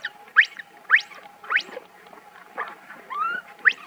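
Baby macaque crying for its mother: a series of short, high squeaks that sweep quickly up in pitch, about two a second, with a lower rising coo about three seconds in.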